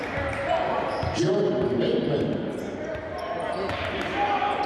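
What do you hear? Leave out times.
Basketball game in a gymnasium.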